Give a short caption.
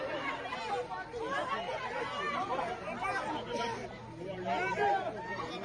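A close-packed crowd of many people talking and calling out over one another in a dense, unbroken babble of voices.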